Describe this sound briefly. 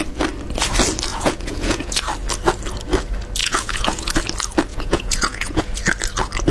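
Close-miked crunching and chewing of frozen matcha-coated shaved ice: a rapid, irregular run of sharp crunches and crackles.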